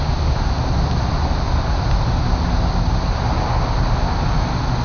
Maverick Concert Hall, Woodstock, NY, USA - Four minutes and thirty three seconds
A fall morning at the venue where John Cage's composition 4'33" was premiered on August 29 1952, performed by David Tudor. The concert hall was not open but I was interested to see what a minimal structure it is - bare boards with wide gaps between, no insulation for cold. Listening inside the Hall would be almost like being outside. It is also very beautiful in its simplicity.